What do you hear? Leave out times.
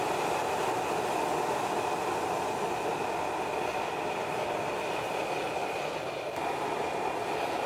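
Homemade waste cooking oil and machine oil burner stove running under forced air from an electric fan: a steady rush of blown air and flame with a faint high whine.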